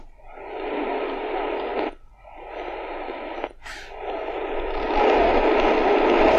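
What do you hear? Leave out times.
RADIWOW R-108 pocket radio's speaker hissing with medium wave static between stations.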